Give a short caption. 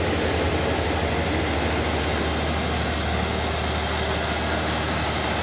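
Diesel engine of a Mercedes-Benz Axor cargo truck running steadily under load as the truck pulls slowly up the hill and past, with a deep, even hum throughout.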